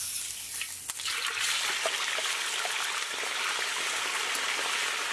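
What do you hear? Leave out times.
Pieces of food tipped into hot oil for deep-frying.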